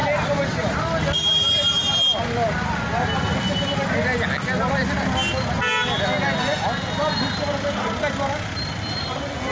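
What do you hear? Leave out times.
Busy road junction: many people talking over passing motor traffic.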